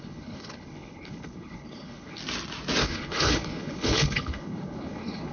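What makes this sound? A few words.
knife cutting crust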